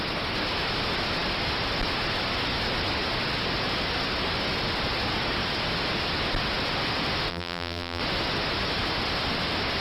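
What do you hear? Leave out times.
Loud, steady static hiss like white noise, even and unchanging, with no other sound.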